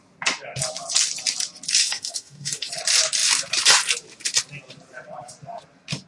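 Trading cards being handled and shuffled by hand: a run of quick, irregular papery rustles and slides, with one sharp tap about four seconds in.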